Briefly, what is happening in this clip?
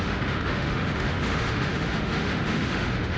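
Steady rushing road and wind noise from a moving vehicle, with no distinct events.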